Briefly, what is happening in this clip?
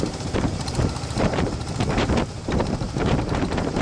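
Wind rushing over the microphone on a moving boat, over the steady running of the boat's engine.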